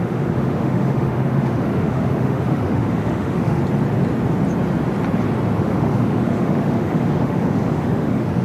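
Steady, even outdoor background noise of a hushed golf gallery, with no distinct events.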